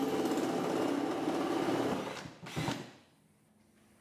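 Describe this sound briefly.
Cordless drill boring switch holes through a boat's bench panel.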